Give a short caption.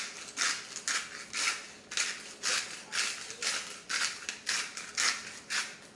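Salt and pepper shaken from a shaker.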